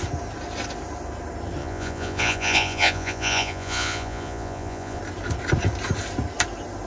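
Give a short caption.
Knife sawing through a crispy tortilla pizza.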